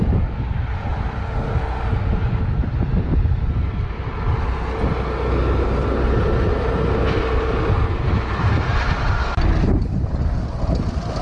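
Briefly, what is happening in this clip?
A 1928 Holt Model 36 pull-type combine running, its four-cylinder liquid-cooled Wisconsin engine and threshing machinery together making a loud, steady mechanical noise.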